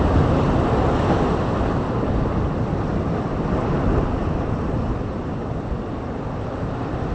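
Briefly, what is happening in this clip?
Sea surf breaking and washing over shoreline rocks.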